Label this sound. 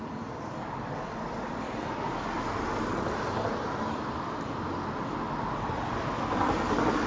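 road traffic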